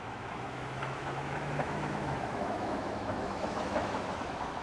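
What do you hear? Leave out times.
Street traffic.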